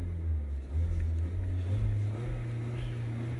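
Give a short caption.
Car engine revved on the accelerator pedal, heard from the driver's footwell.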